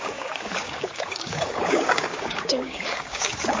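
Kayak paddles dipping and pulling through calm river water, with irregular splashes and water lapping along the hull.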